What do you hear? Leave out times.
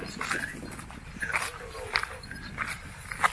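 Indistinct talking over a low rumble of wind noise.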